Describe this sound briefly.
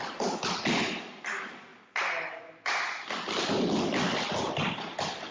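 Tap shoes striking wooden tap boards as several dancers tap in rapid, dense rhythms, in phrases broken by short pauses.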